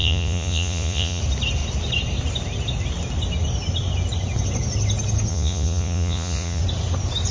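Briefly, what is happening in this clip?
Garden ambience.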